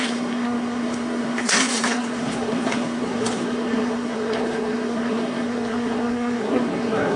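Microwave oven running with a steady hum while a plastic telephone burns inside it, with scattered crackles and one sharp loud pop about one and a half seconds in.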